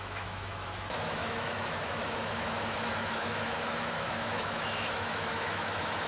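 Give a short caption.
Diesel engines of excavators and dump trucks working earth: a loud, steady engine noise.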